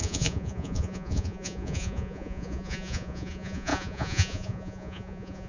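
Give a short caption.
Fingers handling the DJI Mini 3 Pro's plastic gimbal guard and the protective film on its gimbal camera.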